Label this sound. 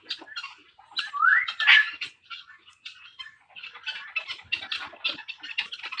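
poultry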